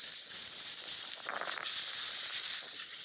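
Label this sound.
hiss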